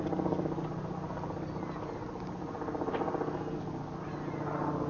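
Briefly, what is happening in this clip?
Steady low drone of a large lake freighter's engines as the ship passes close by, with faint voices murmuring in the background.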